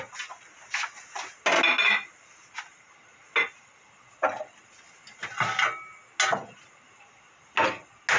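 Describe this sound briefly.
Kitchenware clattering: dishes, pots and utensils knocked and set down in an irregular series of short clatters and knocks.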